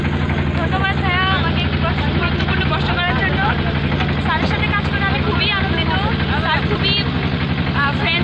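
Motorboat engine running steadily with a low, even hum while the boat is under way, with a woman talking over it.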